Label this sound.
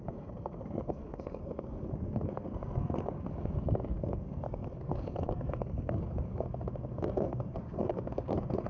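car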